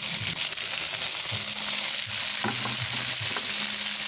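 Small chopped tomatoes frying with sautéed garlic and onion in hot oil in a frying pan: a steady sizzle, with one light knock about two and a half seconds in.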